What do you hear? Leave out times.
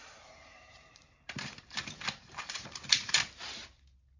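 Hard clicks and clatter of hand tools and the camera being handled.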